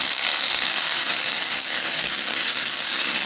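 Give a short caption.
Ruhmkorff induction coil running: a steady, dense crackle of high-voltage sparks tracking across the surface of an insulating block set in the spark gap, along with the sparking of the coil's vibrating interrupter.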